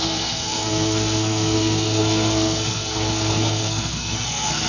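Steady machine hum with a fine, even hiss from a running fiber laser cleaning machine; the lowest hum fades about four seconds in.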